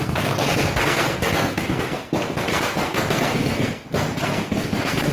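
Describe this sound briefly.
A long firecracker chain (a 5000-wala string) going off, a rapid, unbroken rattle of small bangs with a few short breaks.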